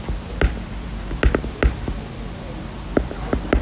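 Stylus tip clicking and tapping on a tablet screen while words are handwritten: irregular sharp clicks, several in quick succession about one and a half seconds in and again near the end.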